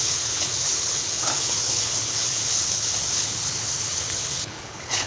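Chopped onions sizzling in hot oil in a kadai, with a metal slotted spoon now and then scraping the pan as they are stirred. The sizzle drops off abruptly near the end.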